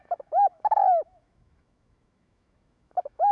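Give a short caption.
Spotted dove cooing close to the microphone.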